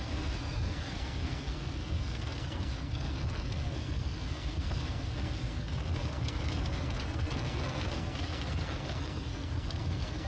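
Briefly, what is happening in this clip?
Heavy rain pattering on a moving car's windshield and roof, heard from inside the car, over a steady low rumble of the car on the wet road.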